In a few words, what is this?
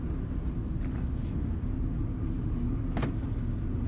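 boat engine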